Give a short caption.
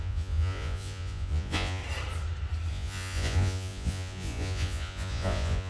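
Irregular thuds and shuffles of bare and padded feet on foam mats and of gloved punches during MMA sparring, a few sharper hits standing out, over a steady low hum.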